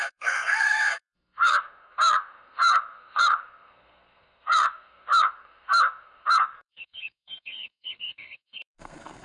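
A rooster crowing at the start, then two runs of four loud, sharp bird calls and a scatter of small high bird chirps. About eight and a half seconds in, a pan of curry starts bubbling.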